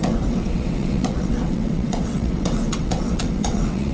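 Stylus clicking and tapping on a drawing tablet during handwriting: about eight light, irregularly spaced clicks over a low steady background hum.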